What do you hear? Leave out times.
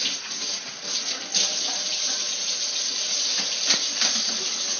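Kitchen faucet running steadily into a stainless-steel sink, with a few short, sharp sounds over the rushing water.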